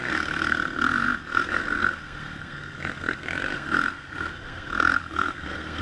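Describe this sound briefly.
Sport quad's single-cylinder four-stroke engine, ridden along a dirt trail, revving up and down as the throttle opens and closes, with occasional knocks and rattles from the bumps.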